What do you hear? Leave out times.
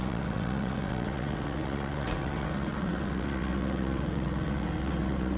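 Compact farm tractor's engine running steadily as it carries a loaded front loader.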